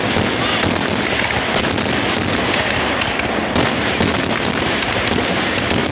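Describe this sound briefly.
Aerial fireworks shells bursting overhead in a dense, continuous barrage: loud, rapid, overlapping bangs with no pause between them.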